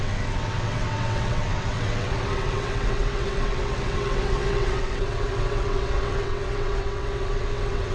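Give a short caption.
John Deere 5085M tractor's four-cylinder diesel engine running steadily under load while it drives a Pöttinger Novadisc 265 disc mower cutting grass, heard from inside the tractor cab.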